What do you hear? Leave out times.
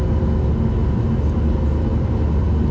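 Boeing 737 jet noise: a loud, steady deep rumble with faint steady tones over it, unchanging throughout.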